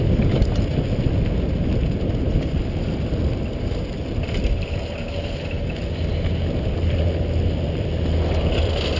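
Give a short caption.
Downhill mountain bike ridden down a dirt and gravel trail, heard from a helmet-mounted camera: tyres crunching over loose dirt and stones in a steady rumble.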